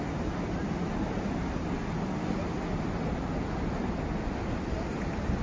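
Steady wash of sea surf breaking on a beach, a continuous even rush with no distinct events.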